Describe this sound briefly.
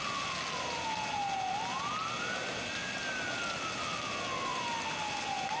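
Emergency vehicle siren wailing.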